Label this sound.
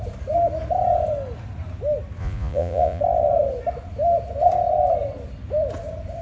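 dove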